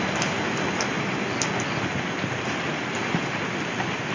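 A steady hiss like falling rain, with a few faint ticks scattered through it.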